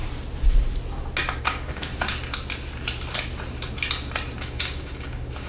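Irregular light metallic clicks and clinks of hands working a bicycle's front thru-axle and hub to take the front wheel out of the fork, with a louder knock about half a second in. A steady low hum runs underneath.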